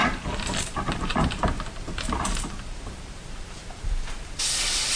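Small clicks and knocks of the metal lure clamp and an Iwata HP-C airbrush being handled, then, near the end, compressed air from the airbrush starts to hiss steadily and suddenly.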